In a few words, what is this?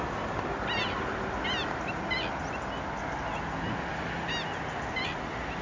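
flamingo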